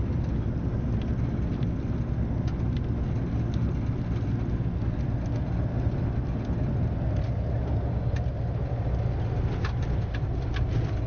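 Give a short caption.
Steady engine and road noise inside a moving car's cabin.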